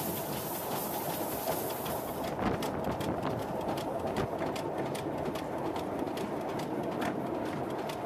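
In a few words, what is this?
steam locomotive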